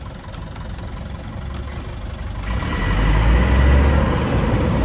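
Truck engine running, heard from inside the cab, growing clearly louder about three seconds in as the truck pulls forward.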